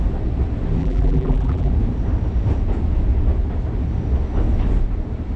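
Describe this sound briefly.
Alishan Forest Railway narrow-gauge train running steadily along the track, a continuous low rumble with scattered clicks and knocks from the wheels on the rails.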